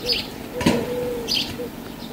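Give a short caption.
Birds calling.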